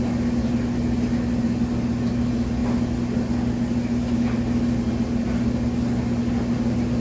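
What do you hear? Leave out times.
Steady low hum.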